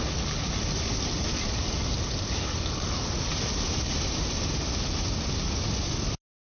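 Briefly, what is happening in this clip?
Diced bacon sizzling in hot olive oil in an aluminium pot, a steady frying hiss.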